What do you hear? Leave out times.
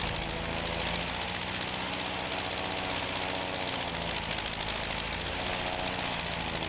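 Zenith CH601XLB's 125-horsepower Franklin engine and propeller idling on the ground, a steady engine drone whose pitch dips slightly a couple of times.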